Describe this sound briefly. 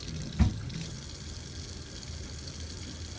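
Tap water running steadily into a sink, an even hiss.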